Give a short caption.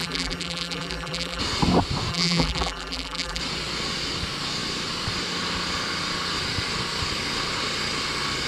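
Pressure washer running steadily, its wand spraying water onto wooden deck boards.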